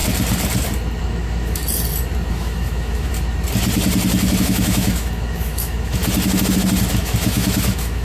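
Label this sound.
sewing machine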